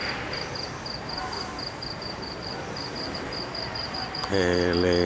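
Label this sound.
cricket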